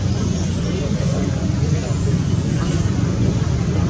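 Steady low background rumble with faint, indistinct voices.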